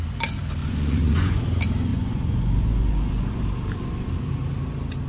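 Metal spoon and fork clinking against a ceramic soup bowl a few times while noodles are lifted out, over a low steady rumble that swells around the middle.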